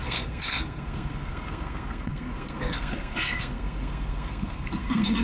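Spoon and cooking-pot sounds as a curry is finished and taken off the stove: short scrapes and stirring, with one sharp knock about halfway through.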